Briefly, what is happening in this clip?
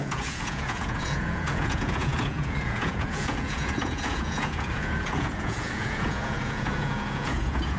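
Garbage truck's engine revving hard and fast to drive the hydraulic side-loader arm as it lifts and tips wheeled carts into the hopper, one after another. Several sharp bangs and air hisses break through the engine sound.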